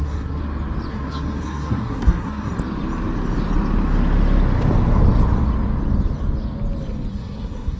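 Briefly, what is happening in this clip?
A car passing on the street.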